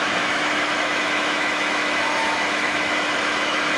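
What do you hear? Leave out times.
CNC router spindle running as the bit cuts a wooden board.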